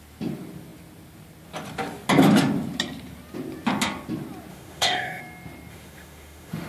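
A few separate knocks and bangs, the loudest about two seconds in; one near four and a half seconds in rings on briefly with a steady tone.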